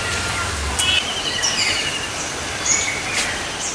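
Several birds chirping and calling, with short chirps and a trilled call, over steady outdoor background noise. A low rumble sits under the first second or so.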